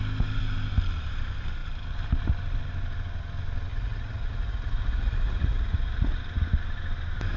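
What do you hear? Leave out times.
ATV engine running at low trail speed, with knocks and rattles as the machine rides over rough ground.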